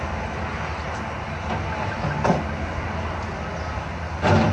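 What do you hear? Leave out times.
Cat wheeled excavator's diesel engine running steadily.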